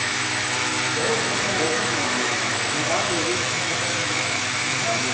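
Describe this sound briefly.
HK 550 mm quadcopter's four 750Kv brushless motors spinning 12x6 APC propellers in a low hover, a steady multi-tone whir whose pitch rises and falls as the flight controller adjusts motor speed.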